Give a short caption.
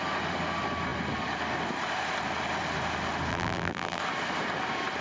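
Liugong B160C crawler bulldozer's diesel engine running steadily under load as its blade pushes soil.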